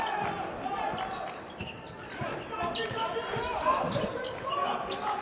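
Basketball being dribbled on a hardwood gym floor, with repeated short bounces, over the chatter and calls of the crowd and players in a large gym.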